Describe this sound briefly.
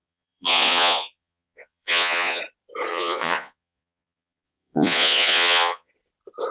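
A man's hard, forceful breaths from exertion while lifting dumbbells: about six breathy puffs at uneven intervals.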